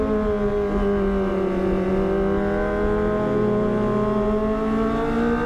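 Kawasaki ZX-25R's high-revving 250 cc inline-four engine under way: its note falls over the first two seconds, then climbs slowly back as the revs build, over a steady low rushing noise.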